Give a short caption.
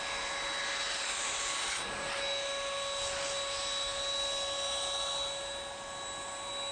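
Chemical Guys ProBlow handheld electric blower running at full speed while blowing water off a car windshield: a steady motor whine over rushing air.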